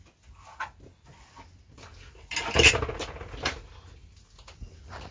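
Hands smearing and patting wet mud plaster onto a cinder-block wall, in scattered short scrapes and slaps. A louder brief noise comes about two and a half seconds in.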